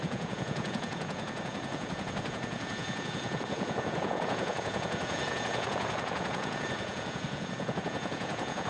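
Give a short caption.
CH-47 Chinook tandem-rotor helicopter hovering low: a continuous rapid rotor chop under a steady high turbine whine, holding level throughout.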